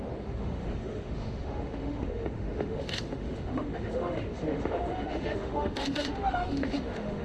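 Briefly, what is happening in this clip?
Sony A7 III camera shutter firing in single sharp clicks as portraits are taken.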